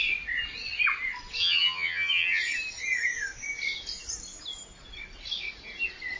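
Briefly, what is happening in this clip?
A chorus of several wild garden birds singing and calling at once, a dense overlapping run of quick high chirps and trills.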